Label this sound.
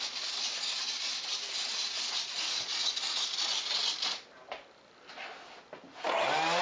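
ducted fan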